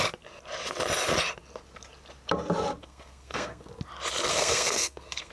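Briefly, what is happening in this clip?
Close-miked eating of hot and sour glass-noodle soup: repeated slurps of chewy glass noodles and broth from a bowl, with chewing between them.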